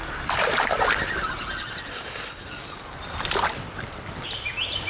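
A hooked white bass thrashing and splashing at the water's surface as it is reeled in to the bank, in two bouts: about half a second in and again around three and a half seconds in.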